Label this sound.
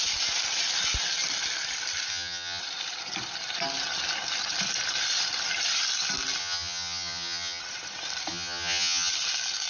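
frying food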